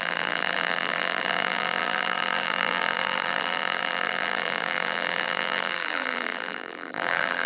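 Two-stroke chainsaw engine converted to drive a massager head, running steadily at high revs under load. About six seconds in the revs drop away, then are blipped back up briefly and fall again near the end.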